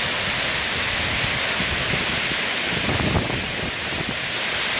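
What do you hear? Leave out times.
Water pouring over a dam spillway and crashing into the pool below: a steady, loud rush.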